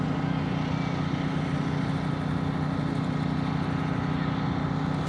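A steady low mechanical hum, like an engine running, over a faint even hiss. It cuts off abruptly near the end.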